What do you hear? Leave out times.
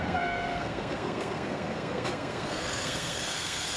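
Electric commuter train rumbling over and away from a level crossing.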